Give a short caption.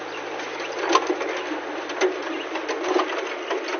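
Young quail in a wire cage calling softly and scuffling about.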